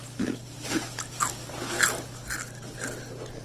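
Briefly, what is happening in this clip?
Close-up crunching and chewing of Flamin' Hot Doritos tortilla chips: a string of small crunches.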